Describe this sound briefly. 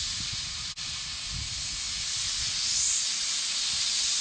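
1916 Hudswell Clarke steam locomotive hissing steadily, steam escaping from its open cylinder drain cocks as it creeps in.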